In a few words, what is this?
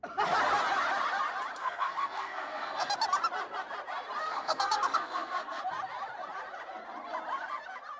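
laugh track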